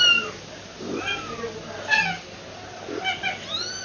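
Kittens mewing while nursing at their mother. About five short, high-pitched mews, each falling or arching in pitch; the first, right at the start, is the loudest.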